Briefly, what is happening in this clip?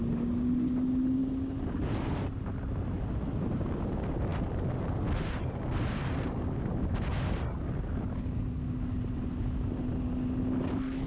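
Motorcycle engine running on the move, its pitch rising and falling as the bike speeds up and changes gear, under steady wind rush on the microphone.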